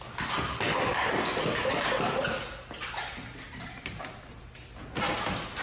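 Clear paint protection film rustling and crinkling in irregular surges as it is stretched and worked by hand over a wet car bonnet, with water sprayed onto it.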